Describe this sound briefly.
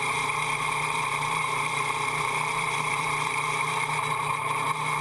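Motorcycle engine running at steady revs while riding, over a constant rushing noise, with no change in throttle.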